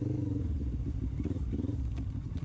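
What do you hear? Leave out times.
Quad bike (ATV) engine running as it rides a dirt trail.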